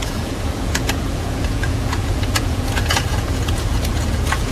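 Small, sharp plastic clicks and ticks, a handful spread irregularly, more of them near the end, as white styrene model kit parts are handled and snapped together. A steady low rumble sits underneath.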